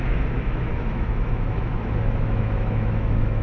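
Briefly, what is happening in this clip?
Stock Mazda MX-5's 1.8-litre four-cylinder engine running at speed, heard from inside the cabin over tyre and wind noise.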